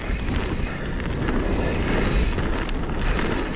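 Mountain bike riding down a wet, muddy trail: a steady rough rumble of tyres and bike over the ground, with wind buffeting the microphone. A single sharp click about three seconds in.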